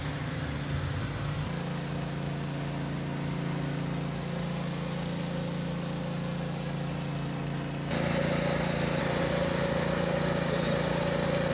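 Small petrol-engine water pump running steadily, pumping water out of a flooded trench. About seven and a half seconds in it grows louder, joined by the rush of water from its outlet hose.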